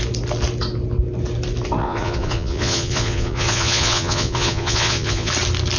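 Packaging crinkling and rustling in irregular bursts as items are handled and rummaged through a gift box, busiest in the second half.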